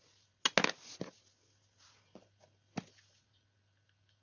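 Sharp clicks and knocks of small parts and a plastic bottle being handled on a hard tabletop: a quick cluster about a second in, then two single knocks later.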